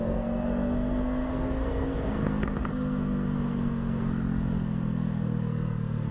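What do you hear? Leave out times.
Honda CBR500R's parallel-twin engine under way.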